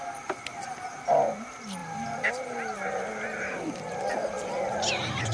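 Male lion growling low and wavering as it feeds on a carcass, with a few short high chirps near the end.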